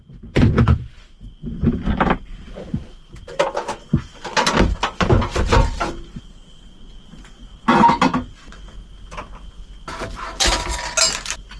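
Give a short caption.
Irregular knocks, clunks and clatter of camping cookware (pots, lids, a kettle) being packed into a plastic storage box and the box handled.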